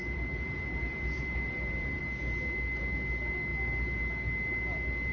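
Inside an MTA light rail car standing at a platform: a steady single high-pitched tone rings without a break over a constant low rumble from the car's equipment.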